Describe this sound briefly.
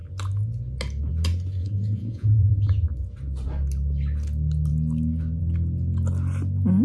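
Close-miked chewing and mouth sounds of a person eating rice and roast pork, with sharp clicks of the spoon.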